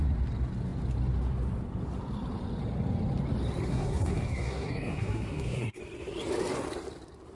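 Brushless electric motor and tyres of a 1/10-scale DEERC 200E RC truck running across grass and gravel, a steady noisy rush with a faint rising whine as it pulls away. After a sudden cut about five and a half seconds in come three short, louder rushes.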